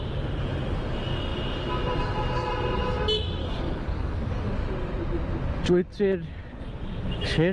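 Riding noise from a motorcycle in city traffic: a steady low rumble of engine, road and wind. A vehicle horn honks from about two seconds in to about three and a half seconds in.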